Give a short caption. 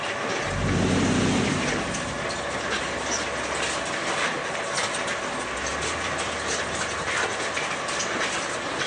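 Concrete batching plant machinery running.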